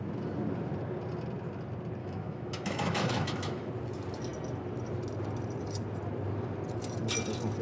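Metal handcuffs and chain restraints jangling and clicking as they are unlocked and pulled through cell bars, in a burst about two and a half seconds in and again with sharp clicks near the end, over a low steady hum.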